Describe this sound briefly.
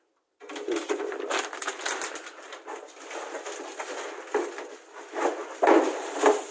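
Irregular handling noise: plastic wrapping crinkling and small knocks and clatter as a DVR unit and its parts are moved about.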